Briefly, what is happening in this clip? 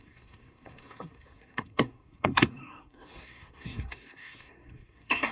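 Water being poured and splashing over a freshly sawn wooden slab, with a few sharp knocks.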